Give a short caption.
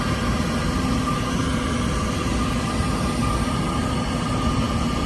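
Handheld hair dryer running steadily, an even hiss with a low hum, blowing on a freshly glued wig cap to set the glue.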